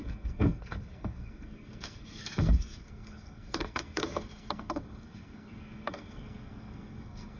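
Hand-work handling noises at a boat's inboard engine: a scatter of light clicks and knocks, with one heavier low thump about three seconds in and a quick run of sharp clicks about a second later, over a faint steady hum.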